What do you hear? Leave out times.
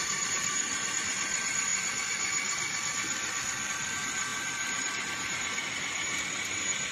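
Sound decoder of an N scale Bachmann Dash 8-40CW model locomotive playing a steady diesel engine sound through its small speaker, heard as the freight train runs past.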